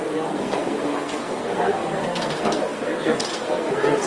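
Low, indistinct chatter of several people talking in a large hard-walled room, with a few light clicks and taps about two and a half and three and a half seconds in.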